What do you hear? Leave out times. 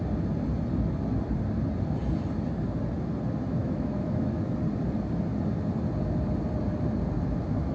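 Cabin noise of an Airbus A321neo descending on final approach: a steady roar of airflow and engines, with a faint steady hum above it.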